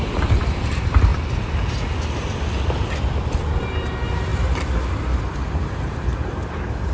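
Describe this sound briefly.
Urban street ambience: steady traffic noise from passing cars, with faint voices in the background.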